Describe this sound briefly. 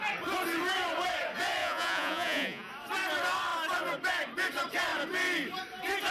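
A large crowd of many voices shouting at once, loud throughout.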